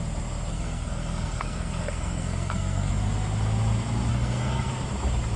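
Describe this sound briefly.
Safari vehicle's engine running as a low, steady rumble, with a faint whine that rises slowly in pitch and a few sharp clicks.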